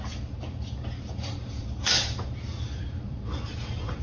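A single sharp knock about two seconds in, as a person drops from standing into a push-up plank on a pair of hex dumbbells. Faint, soft breathing sounds come before and after it.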